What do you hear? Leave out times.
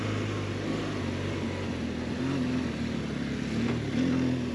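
BMW R 1200 GS boxer-twin engine pulling in low gear over rough ground.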